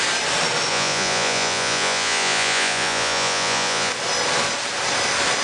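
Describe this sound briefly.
Steady, even noise of container-manufacturing machinery running on a factory floor, with a few faint high whistling tones.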